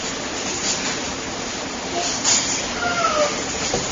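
Neapolitan Mastiff puppy giving a faint, short whimper that falls in pitch about three seconds in, after a brief squeak a little earlier.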